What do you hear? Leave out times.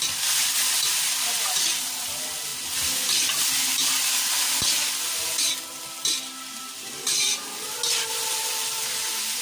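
Shredded palm heart sizzling in hot oil in a wok while it is stirred and tossed with a spatula, the spatula clicking and scraping against the pan.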